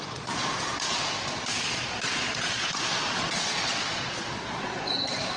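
Badminton rackets striking a shuttlecock in a fast rally, about five sharp hits a little over half a second apart, each echoing briefly in a large sports hall. The hits stop about two and a half seconds in, and a brief high squeak follows near the end.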